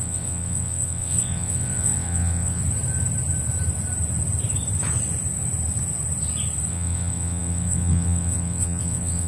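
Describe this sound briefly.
Swamp ambience.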